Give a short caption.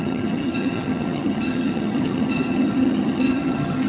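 An NJ Transit diesel-hauled commuter train approaches the station, its engine hum growing stronger as it nears.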